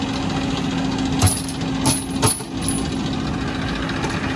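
Heavy diesel engine running steadily with a fast, even rattle. A few sharp knocks stand out about one and a half to two and a half seconds in.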